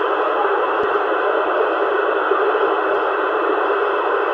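Steady FM static hiss from a CRT 7900 CB transceiver's speaker on 27 MHz, with the squelch open and no station coming through.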